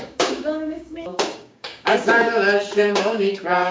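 Women laughing, with several sharp slaps of hands and plastic cups. Near the end a voice holds a steady sung note.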